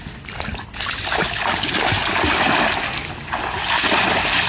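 A dog plunging into lake water and swimming out after a thrown stick: an irregular run of splashes and sloshing that starts about a second in.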